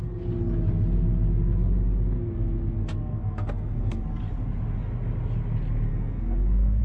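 Valtra tractor's diesel engine running steadily, its low hum easing off about two and a half seconds in and building again near the end. A few sharp clicks come in the middle.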